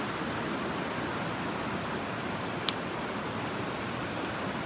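Steady rushing of a river over stones, with a single sharp click, like a pop from the campfire, a little before three seconds in.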